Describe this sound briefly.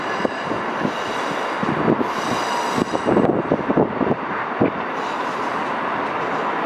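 Amtrak passenger train rolling slowly through curved yard track and switches, its wheels squealing in steady high tones over the rumble and clatter of the cars.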